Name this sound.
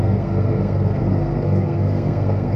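machine hum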